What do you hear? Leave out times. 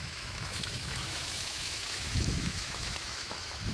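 Water jetting out of the opened ends of 16 mm drip-irrigation sublines onto the soil, a steady hiss.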